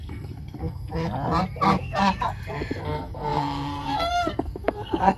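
Domestic geese honking while they feed: a few short calls early, then a falling call about four seconds in, followed by a run of quick sharp clicks near the end.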